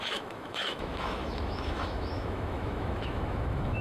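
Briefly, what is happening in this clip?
A knife shaving thin branch wood in a few quick strokes.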